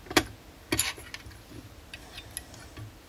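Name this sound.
paint palette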